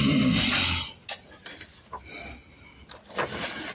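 Sheets of printed paper rustling and being handled as they are picked up and held out, with a sharp tap about a second in and a softer rustle near the end.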